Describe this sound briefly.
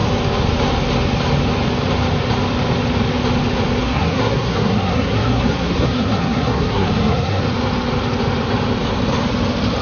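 Diesel engines of a Case IH sugarcane harvester and a New Holland 3630 tractor running steadily under load while harvesting cane.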